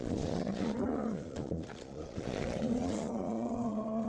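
Zombie actors growling and moaning: rough, drawn-out human vocalisations, with a short rising-and-falling call about a second in and one long held moan near the end.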